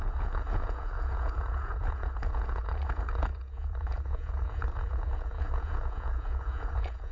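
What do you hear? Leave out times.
Wind buffeting the microphone of a camera riding on a mountain bike descending rough dirt singletrack, with a steady low rumble and constant small rattles and knocks from the bike and tyres over the trail.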